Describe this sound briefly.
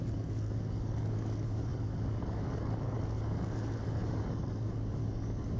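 Motorcycle engine running at a steady cruise, with a constant low hum and wind noise rushing over the microphone.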